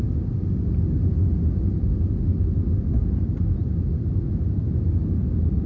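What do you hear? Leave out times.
Airbus A320neo cabin noise on approach: the steady rumble of the Pratt & Whitney geared turbofans and airflow over the fuselage.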